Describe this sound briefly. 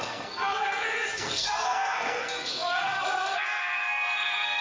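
Basketball game in a hardwood gym: the ball bouncing on the court and players' voices echoing in the hall.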